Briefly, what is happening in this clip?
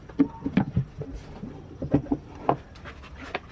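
Light knocks and clicks of MDF panels being handled on speaker boxes.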